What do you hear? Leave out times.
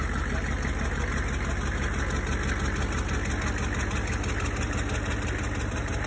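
A 6.5-litre twin-turbo engine of a home-built rat rod idling steadily on its first run.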